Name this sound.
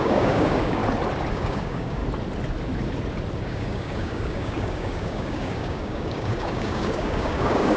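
waves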